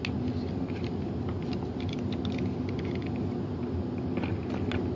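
Scattered light clicks and taps of hands working a wire and small parts into a model glider's tail fin, a cluster of them in the middle and a couple of sharper ones near the end, over a steady low hum.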